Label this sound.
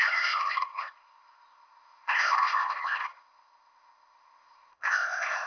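turkey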